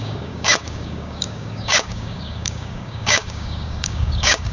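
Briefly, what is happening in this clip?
Airsoft L1A1 SLR electric DMR rifle firing 0.25 g BBs in single shots.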